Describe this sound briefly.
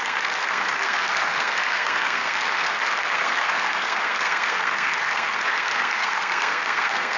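Audience applause after a concert.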